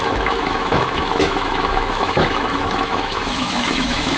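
Kitchen tap running steadily into a glass bowl of water in the sink, the stream splashing into the water, with a few light knocks. Near the end a hand swishes leaves around in the bowl under the running water.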